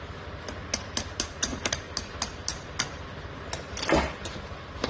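Light metal clicks from a Honda N600 carburetor's float assembly being worked by hand: a run of about nine evenly spaced ticks, roughly four a second, then one louder knock about four seconds in and a softer one near the end.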